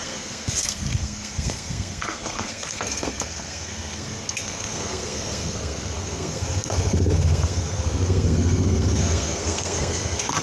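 Scattered light clicks and taps of wires and a tube-light batten being handled while the choke's wires are joined. A low rumble swells about seven seconds in and is the loudest sound for a couple of seconds.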